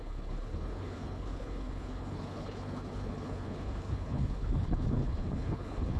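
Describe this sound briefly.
2020 Subaru Outback driving over a rutted dirt trail: the engine runs steadily under a low rumble from the tyres and suspension on the rough ground.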